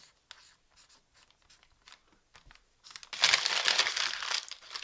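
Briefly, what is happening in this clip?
Notebook paper being torn and crumpled.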